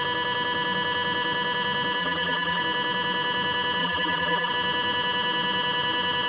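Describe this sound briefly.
GE MRI scanner's gradient coils buzzing during a LAVA dynamic acquisition: a loud, steady, finely pulsing buzz made of several tones at once.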